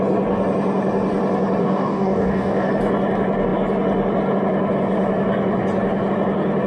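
Steady murmur of many voices in a busy hall over a constant low hum.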